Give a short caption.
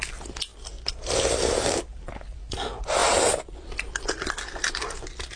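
Eggshell crackling and cracking as a marinated egg is peeled by hand, in a dense run of small clicks.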